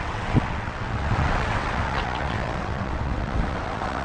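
Wind noise on the microphone over a low, steady outdoor rumble.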